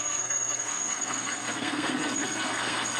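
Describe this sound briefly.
Small metal lathe running and cutting down a steel spacer throwing sparks, a steady harsh cutting hiss with a high whine over it.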